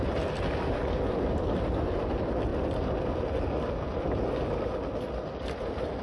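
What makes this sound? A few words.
bicycle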